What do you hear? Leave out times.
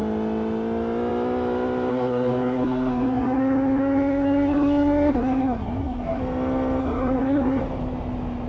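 2024 BMW S1000R's inline-four engine running hard at high road speed, with wind rushing past.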